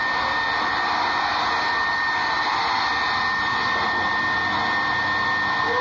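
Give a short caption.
Handheld hair dryer running steadily, a continuous rush of blown air with a thin, steady high whine over it.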